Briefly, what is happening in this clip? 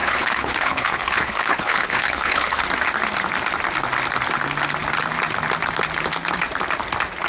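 Spectators applauding, many hands clapping at once in a dense, steady patter.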